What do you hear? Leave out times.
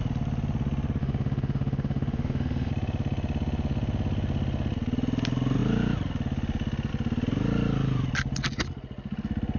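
Dirt bike engine running under a rider on a trail, its pitch rising and falling again and again as the throttle is opened and eased off.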